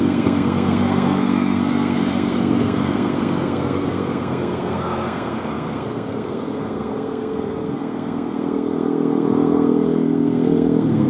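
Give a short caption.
Airbus A330-243's twin Rolls-Royce Trent 700 jet engines running at taxi thrust, a steady jet whine and rumble that grows louder as the airliner taxis close by.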